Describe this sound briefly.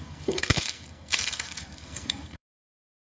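A long bundle of dry stalks beaten against a tree trunk.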